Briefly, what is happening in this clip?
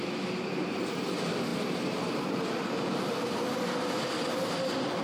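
SkyTrain train at the elevated station, its motor whine rising slowly in pitch as it accelerates.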